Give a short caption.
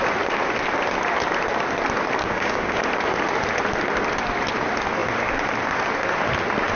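Audience applauding steadily in a concert hall: many hands clapping at once.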